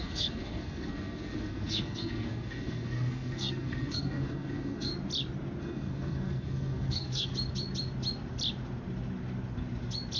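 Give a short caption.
Class 08 diesel shunter's engine running steadily as the locomotive moves slowly along the track.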